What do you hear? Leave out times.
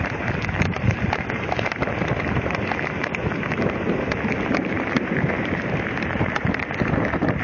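Loud rain pelting a surface close to the microphone, a dense, steady patter of drop hits during a thunderstorm downpour.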